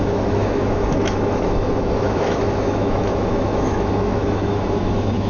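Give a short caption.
Steady hum of a fan or air-handling motor.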